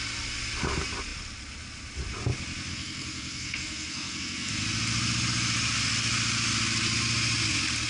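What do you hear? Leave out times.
An off-road 4x4's engine running under load, its revs and loudness rising and falling several times, with a few short sharp knocks.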